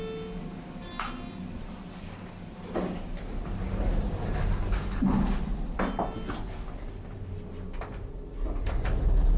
recorded june 16, 2008. - project: "hasenbrot - a private sound diary"